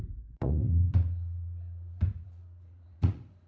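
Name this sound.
percussion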